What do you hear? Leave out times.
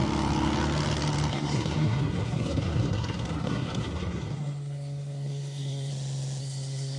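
Turbocharged International pulling tractor's diesel engine at full throttle while pulling the sled.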